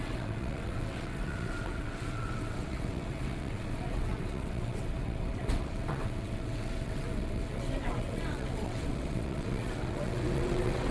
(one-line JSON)
{"title": "Linsen S. Rd., Taipei City - In the restaurant", "date": "2013-10-10 11:36:00", "description": "In the restaurant, Binaural recordings, Sony PCM D50 + Soundman OKM II", "latitude": "25.04", "longitude": "121.52", "altitude": "13", "timezone": "Asia/Taipei"}